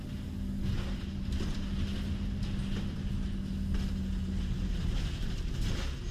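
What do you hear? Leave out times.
Scania OmniCity double-decker bus's five-cylinder diesel engine and drivetrain running as the bus drives along, heard from inside the passenger saloon.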